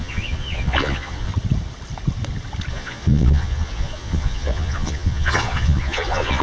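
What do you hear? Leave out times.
Kayak paddles dipping and splashing in calm river water, with gusts of wind rumbling on the microphone.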